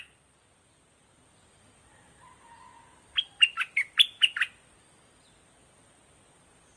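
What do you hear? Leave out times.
Caged bulbul singing in short bursts of quick, loud notes.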